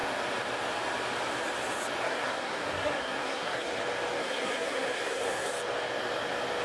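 Tabletop nail dust collector's fan running with a steady rush, together with the steady whine of an electric nail drill spinning a sanding band against a fingernail to grind off gel color. The whine grows a little stronger about halfway through.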